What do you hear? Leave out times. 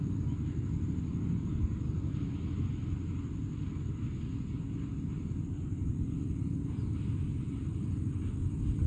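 Outdoor ambience by a wetland pond: a steady low rumble throughout.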